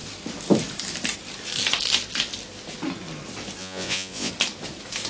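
Leafy vegetables being handled and trimmed: crisp rustling and crackling of leaves and stalks, coming in scattered clusters.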